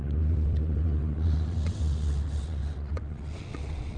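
Steady low rumble, with a few faint clicks and soft rustling over it.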